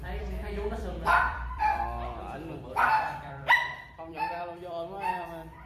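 A dog barking in a few short, sharp yips; the loudest comes about three and a half seconds in.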